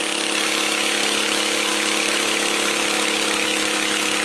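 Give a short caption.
Modified garden tractor's engine running steadily at an even pitch while it slowly drags a weight-transfer sled.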